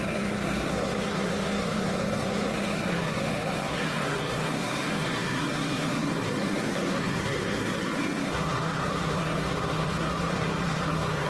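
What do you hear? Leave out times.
Cat RP12000E portable generator's engine running steadily at full speed with the idle control still off.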